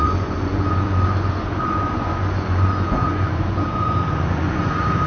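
Vehicle backup alarm beeping, about one beep a second, six times, over a low engine rumble.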